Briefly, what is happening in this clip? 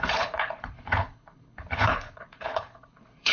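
Knife chopping broccoli florets on a wooden cutting board, with pieces dropped into a large pot: irregular sharp knocks and clacks, some ringing briefly.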